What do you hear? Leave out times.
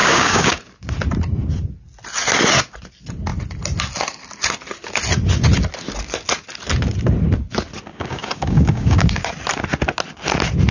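Toy packaging of card and paper being torn open and crinkled by hand, in repeated irregular ripping bursts with short pauses between them.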